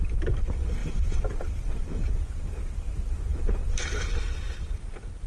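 Wind rumbling on the microphone aboard a small wooden outrigger fishing boat, with a few knocks as hands work along the boat's side and a short rush of noise about three and a half seconds in.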